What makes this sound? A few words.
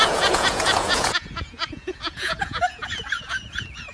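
laughter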